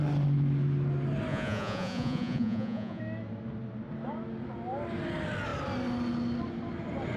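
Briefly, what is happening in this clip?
SUPER GT race cars passing one after another at racing speed, engines at high revs.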